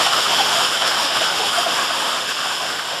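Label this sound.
waterfall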